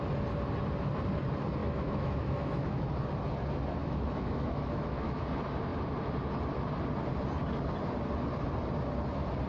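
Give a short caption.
Scania coach cruising at highway speed, heard from the driver's cab: a steady drone of engine and road noise with a faint, thin, steady whine.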